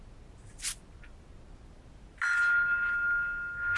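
A single bell-like chime from a phone timer starting, one clear tone that begins about two and a half seconds in and slowly fades. It follows a brief soft rustle or tap a little under a second in.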